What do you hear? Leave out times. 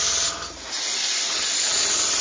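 Airbrush spraying primer.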